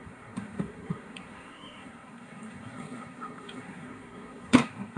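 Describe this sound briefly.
Things handled on a table: a few small clicks.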